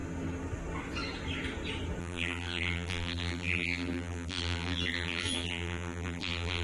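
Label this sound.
cockatiel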